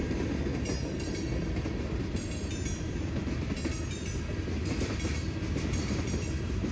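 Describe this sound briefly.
Freight train cars rolling past close by: a steady, loud rumble with repeated clacking of wheels over the rail joints.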